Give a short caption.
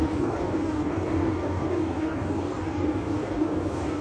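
MTR M-Train electric metro car heard from inside while running through a tunnel: a steady rumble of wheels on rails.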